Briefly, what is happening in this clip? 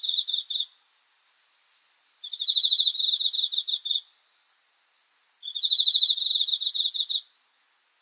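Cricket chirping.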